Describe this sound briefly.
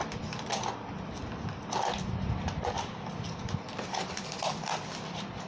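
Irregular clicks and crackles of a doll's plastic-and-cardboard retail packaging being handled and pulled apart.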